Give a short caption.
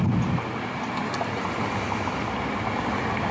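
Steady vehicle noise.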